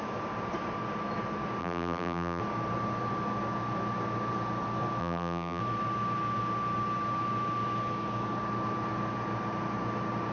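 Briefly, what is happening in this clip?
SEPTA Silverliner IV electric multiple-unit train running at steady speed, heard from on board.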